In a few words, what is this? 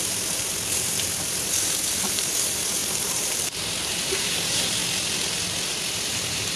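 frying food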